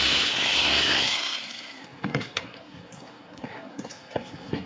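Electric fillet knife buzzing for under two seconds as it cuts through a crappie fillet on a wooden board, followed by scattered knocks and taps of the knife and hands on the board.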